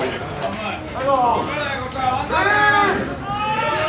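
Players' voices calling out in several long, drawn-out shouts that rise and fall in pitch, starting about a second in: shouted calls at an amateur baseball game.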